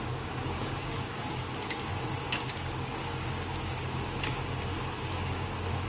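A few small, sharp clicks of a precision screwdriver working the tiny screws on an opened iPhone 7, the loudest about one and a half seconds in. A steady low hum runs underneath.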